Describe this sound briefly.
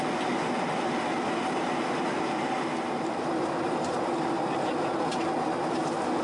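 Steady cabin drone of a jet airliner in flight, heard from a seat by the window: engine and airflow noise running evenly.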